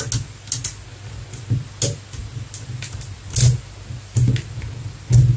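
Small magnetic balls clicking as they snap together while a strip of them is wrapped around a cylinder built of the same balls: a run of scattered light clicks, the two sharpest in the second half.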